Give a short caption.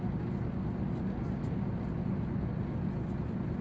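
Diesel engine of a Sinar Jaya intercity coach running with a steady low rumble.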